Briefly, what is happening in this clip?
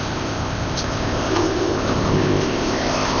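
A small engine running steadily.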